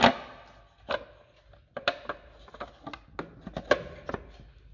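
Irregular sharp clicks and knocks, about ten in all, as the hard plastic parts and casing of a water ionizer are handled.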